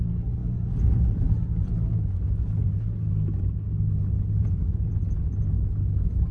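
Ford F-150 Raptor heard from inside the cab: engine and tyres make a steady low drone while the truck cruises evenly at low speed, about 2,000 rpm.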